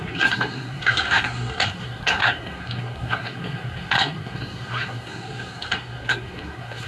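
Mussel shells and shrimp clicking and tapping against a plastic plate as they are picked up by hand and dropped into a pot of soup: irregular taps, one or two a second, with a few louder ones about two and a half and four seconds in.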